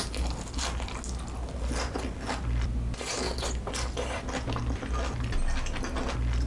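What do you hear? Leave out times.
A person chewing food close to the microphone.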